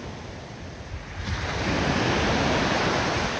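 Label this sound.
surf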